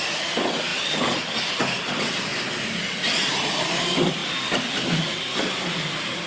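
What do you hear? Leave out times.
Radio-controlled monster trucks racing: a steady high whine of motors and drivetrains with tyre noise on a concrete floor. Several short thumps come as the trucks hit and land off the ramps.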